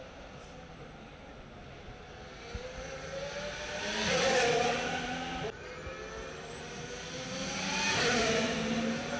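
Two 2014 Formula 1 cars, with 1.6-litre turbocharged V6 hybrid engines, passing one after the other at speed. Each engine note climbs in pitch and loudness as the car comes near, peaks, about halfway and again near the end, then falls away.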